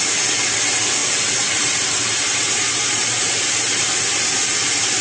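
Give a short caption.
Large vertical log band saw running steadily as it saws a sugi (Japanese cedar) log on its carriage, a continuous loud, high-pitched mechanical noise.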